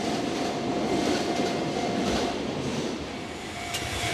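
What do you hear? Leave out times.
Freight train's container wagons running past at speed, their wheels clattering over the rail joints in a steady clickety-clack.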